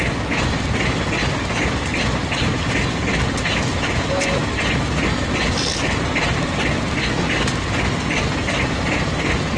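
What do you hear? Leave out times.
Boat engine running steadily.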